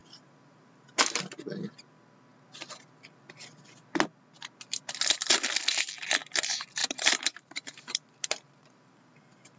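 Upper Deck Trilogy hockey card pack's foil wrapper being torn open and crinkled in the hands. There is a short crackle about a second in, then scattered clicks, and dense crackling from about five seconds in until near the end.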